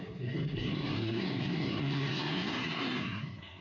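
A motor vehicle's engine running close by, a steady mechanical rush that swells about half a second in and fades away near the end.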